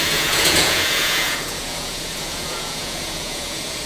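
Steady mechanical noise of two 3 lb combat robots' drive motors as they shove against each other in a pushing match, their weapons not spinning. Louder for the first second and a half, then quieter.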